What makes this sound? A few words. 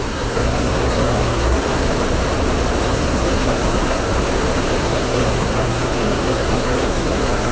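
stream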